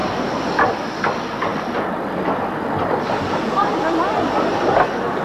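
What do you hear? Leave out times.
A 15-inch gauge miniature steam train running along a station platform, with many people chattering.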